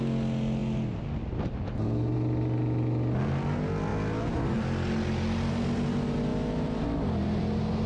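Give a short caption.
Corvette C7 Stingray's V8, with headers and a manual gearbox, accelerating hard. The revs climb and drop at several upshifts, hold steady through a stretch of cruising.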